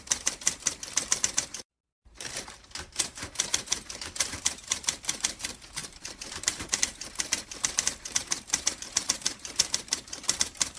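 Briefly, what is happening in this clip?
Typewriter keys clacking in a rapid, continuous run of keystrokes as text is typed out.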